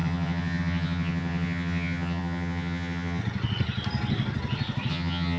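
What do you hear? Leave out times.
Bajaj Pulsar NS160's single-cylinder engine idling steadily, its firing pulses evenly spaced.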